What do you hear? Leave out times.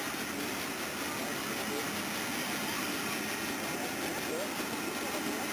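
A train of passenger coaches rolling past close by, with the steady noise of wheels on rails.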